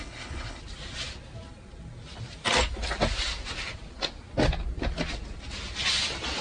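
Two sharp knocks about two seconds apart, with a few small clicks and a soft rustle near the end: handling noise of painting tools and a tissue on a table beside a watercolour paint box.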